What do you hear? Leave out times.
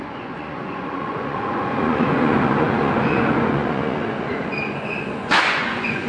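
RegioJet passenger train pulling into a station.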